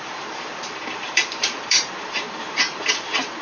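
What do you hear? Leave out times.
Light metal clicks and taps of small bolts being handled and set into a windage tray over an engine's crankcase.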